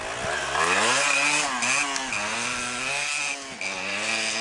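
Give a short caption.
Yamaha DT 125's two-stroke single-cylinder engine pulling away and accelerating hard across rough grass.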